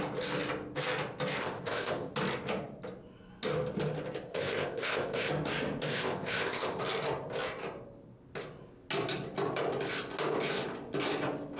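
Ratchet of a socket wrench clicking in quick back-and-forth strokes as mounting nuts are run down and tightened on the chipper shredder's steel housing. The strokes come in three runs with short pauses between them, as the socket moves from nut to nut.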